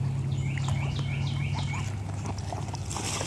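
Domestic ducks bathing in shallow pond water, splashing lightly, with the splashing growing louder near the end. About half a second in, a quick run of short high chirps comes at about four a second.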